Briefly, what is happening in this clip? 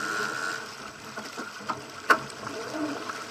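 Water rushing and splashing along the hull of a Pacer sailing dinghy under way through choppy water.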